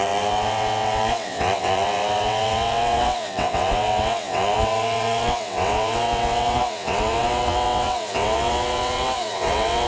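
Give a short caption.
Stihl 070 two-stroke chainsaw running at full throttle while ripping a log lengthwise into a beam.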